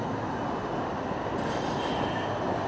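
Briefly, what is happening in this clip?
Siemens Combino articulated tram rolling past on street rails, with short squeals from its wheels on the curved track.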